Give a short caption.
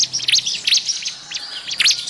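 Bar-winged prinias (ciblek) calling noisily: dense, fast, high chirps and rattling trills that overlap without pause, the busy prinia chatter used as a lure call to draw in wild birds.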